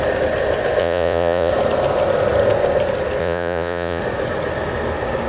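Garden-scale model shunting locomotive running along its track with a loaded log wagon. It gives a steady whir of the electric motor and gears, with faint light ticking from wheels on the rails.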